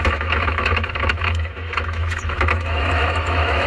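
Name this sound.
car engine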